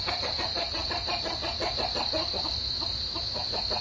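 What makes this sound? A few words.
chicken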